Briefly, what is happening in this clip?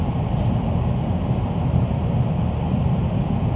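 Hydraulic forging press's power unit running with a steady low drone.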